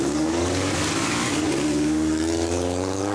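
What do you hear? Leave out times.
Older street motorcycles accelerating past one after another, each engine's pitch climbing as it revs through the gears and dropping back at each shift, with abrupt changes from one passing bike to the next.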